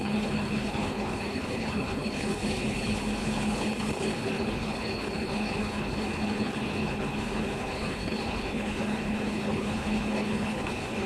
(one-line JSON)
{"title": "CHUV, Lausanne, Suisse - MetroM2 inside from CHUV to Flon", "date": "2017-08-08 20:43:00", "description": "MetroM2_inside_from_CHUV_to_Flon\nSCHOEPS MSTC 64 U, Sonosax préamp, Edirol R09\nby Jean-Philippe Zwahlen", "latitude": "46.53", "longitude": "6.64", "altitude": "579", "timezone": "Europe/Zurich"}